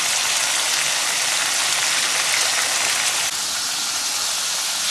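Potato strips shallow-frying in a single layer of hot oil in a nonstick skillet: a steady sizzle, dropping slightly in level about three and a half seconds in.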